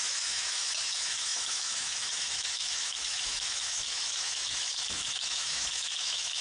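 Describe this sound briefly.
Seasoned chicken thighs sizzling in hot oil in a stainless steel skillet, being seared to a golden colour. A few light clicks and knocks come first.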